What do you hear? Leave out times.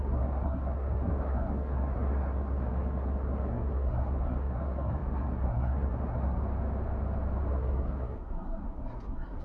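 Scania tour bus's diesel engine heard from inside the driver's cab as the bus accelerates.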